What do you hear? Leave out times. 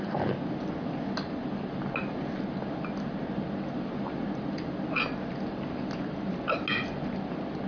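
A toddler chewing food, with a few short clicks of a plastic fork against a plastic plate.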